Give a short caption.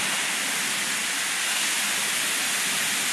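PDQ LaserWash touchless car wash spraying a car with high-pressure water jets, a steady loud hiss.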